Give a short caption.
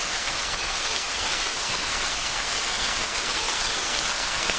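Steady rain falling on grapevine leaves, with many individual drops striking close by as fine ticks over an even hiss.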